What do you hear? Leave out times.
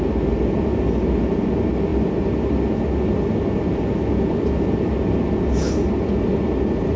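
Interior hum of a Helsinki city tram standing or barely creeping.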